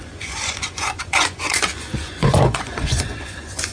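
Paper and card being handled and snipped with scissors: a series of short, crisp snips and rustles, with a dull knock on the wooden tabletop about two and a half seconds in.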